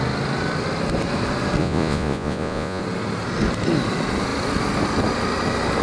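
Honda NC700X's parallel-twin engine pulling away and accelerating through a turn, with wind noise on a helmet-chin microphone.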